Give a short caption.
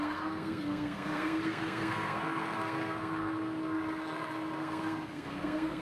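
Car engines revving hard with tyres squealing through drifts and burnouts.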